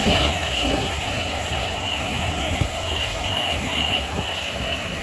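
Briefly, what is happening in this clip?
Class 390 Pendolino electric express train passing close by at speed.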